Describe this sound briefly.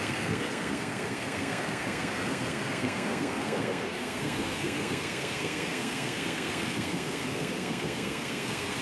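Steady, loud rush and wash of water as a passenger train moves through floodwater covering the tracks, mixed with heavy rain.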